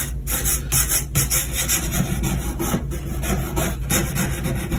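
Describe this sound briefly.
Stiff-bristled 1-inch flat brush scrubbing oil paint onto a rough, gessoed wooden panel: a dry, rasping rub made of many quick repeated strokes.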